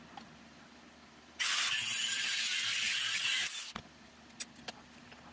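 Angle grinder grinding a small steel piece held in a vise: about two seconds of loud grinding that starts and stops abruptly, then a few light clicks.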